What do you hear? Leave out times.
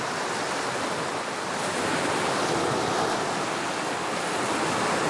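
Small ocean waves breaking and washing up a sandy beach.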